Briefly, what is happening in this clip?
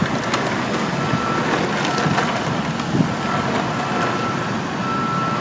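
Small electric tracked robot working its tread and pivot motors: a faint high motor whine that comes and goes in short, uneven spells, with a few sharp clicks, over a steady hiss.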